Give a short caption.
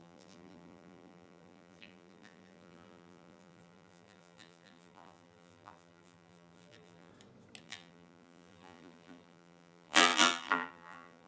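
Steel cleaning-rod sections with brass fittings clicking and clinking as they are handled and fitted together, in scattered small clicks.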